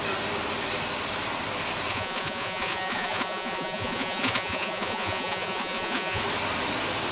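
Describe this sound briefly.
Steady, unbroken high-pitched drone of insects calling, with faint distant voices underneath.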